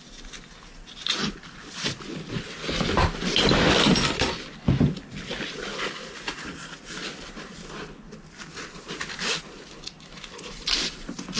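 Nylon webbing straps being threaded through a climbing harness's slots and buckle: irregular rustling and scraping with small clicks, busiest about three to four seconds in.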